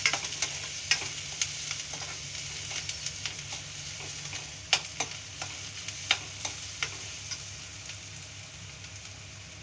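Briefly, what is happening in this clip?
Chopped garlic and ginger frying with browned onion in a metal kadhai, a steady sizzle, while a metal spoon stirs them, clicking and scraping against the pan.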